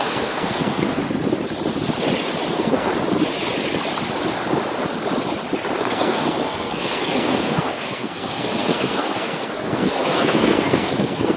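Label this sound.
sea waves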